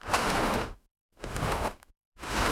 Sound effects > Objects / House appliances
Sliding cork on concrete
A sheet of cork sliding on concrete